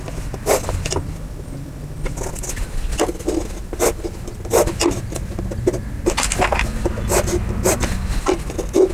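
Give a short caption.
Chalk tapping and scratching on a chalkboard as block-capital lettering is written.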